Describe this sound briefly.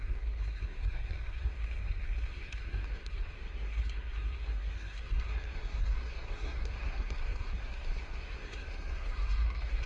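Electric drift trike with a Magic Pie 3 hub motor riding along an asphalt street: a steady multi-tone whine from the hub motor over the rolling noise of the wheels on the road. Heavy wind buffeting on the camera microphone runs underneath.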